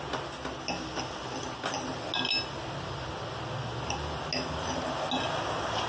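Metal knife and fork clinking and scraping against a ceramic plate while cutting into a potato omelette. There are several light clinks, the sharpest two close together about two seconds in and two more later on.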